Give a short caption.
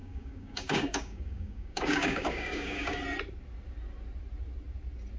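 Marantz DC1020 CD deck's controls and drawer mechanism: a soft button click and a short mechanical whirr.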